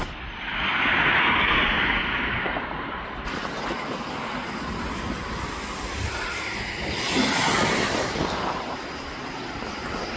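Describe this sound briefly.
Road traffic going by on the street, vehicles passing one after another.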